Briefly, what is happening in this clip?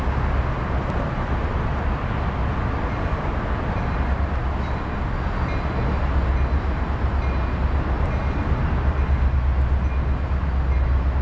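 Two EMD diesel-electric freight locomotives, an SD70M and an SD70ACe, each with a 16-cylinder two-stroke 710 engine, running past with a steady, heavy low rumble.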